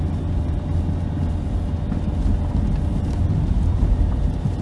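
Subaru car driving on a snow-covered, unploughed track, heard from inside the cabin: a steady low rumble of engine and tyres working through the snow.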